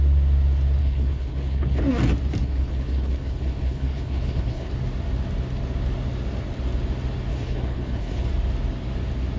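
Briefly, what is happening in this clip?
Inside a moving car on a wet road: steady engine and tyre drone.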